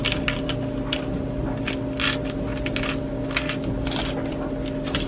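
Small zip-top plastic bag crinkling and glass beads clicking as the beads are handled and slipped back into the bag, a string of short, irregular rustles and clicks.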